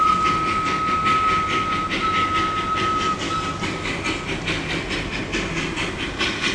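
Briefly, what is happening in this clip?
Narrow-gauge sugar-mill steam locomotive working slowly, with rapid even chuffing and steam hissing from its open cylinder cocks.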